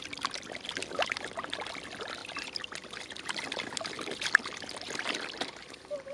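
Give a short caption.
Shallow water trickling along a muddy channel, with many small irregular splashes and slaps of fish thrashing in it.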